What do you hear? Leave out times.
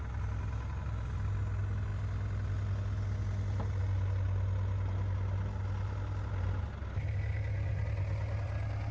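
JCB 3DX backhoe loader's diesel engine running steadily as the machine works soil, a continuous low hum.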